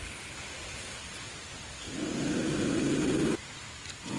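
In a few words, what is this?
cobra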